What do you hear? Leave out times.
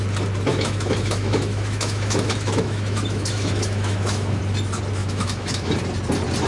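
Tourist road train (mini train) running on the road with a steady low engine drone. The open carriages rattle and knock over the road surface, with scattered sharp clicks throughout.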